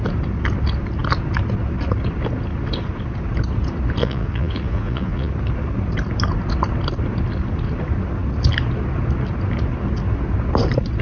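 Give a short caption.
Bubble gum being chewed quietly: a steady run of soft, wet smacks and small clicks.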